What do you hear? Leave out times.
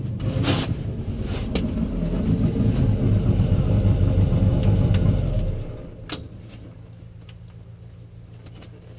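Turbocharged VW Beetle drag car's engine running unevenly at low speed, heard inside the stripped, caged cabin.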